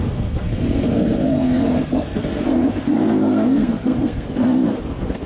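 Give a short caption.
Off-road dirt bike engine revving up and down as the rider opens and closes the throttle through the turns, with short drops in engine note several times, heard up close from on the bike.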